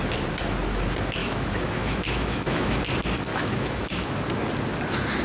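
Scattered short, sharp clicks and snaps at irregular intervals over a steady low hiss.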